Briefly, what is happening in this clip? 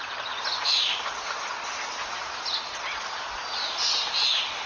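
Birds chirping and calling.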